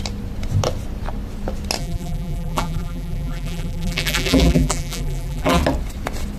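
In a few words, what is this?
foil wrapper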